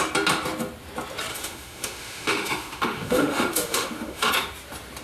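Metal can of two-part glazing putty being worked with a small metal tool: a series of clinks and scrapes, with a short metallic ring to some of them.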